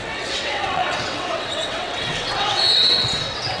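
Basketball gym sound: a ball bouncing on the hardwood court over a murmuring crowd, with a short high-pitched whistle blast about three seconds in, the referee's whistle for a foul on the inbound.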